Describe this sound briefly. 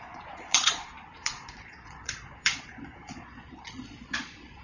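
Crab leg shells cracking and snapping as they are broken apart by hand, a string of sharp, irregular clicks throughout.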